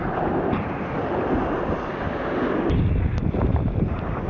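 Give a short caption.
Wind buffeting the camera's microphone, mixed with water rushing and splashing as a kitesurf surfboard rides through small choppy waves, with a few sharp ticks in it.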